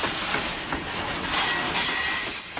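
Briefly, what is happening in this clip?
Loaded grain hopper wagons of a freight train rolling past close by: a steady rumble of steel wheels on rail, with clicks over the rail joints and thin, high wheel squeals that come and go.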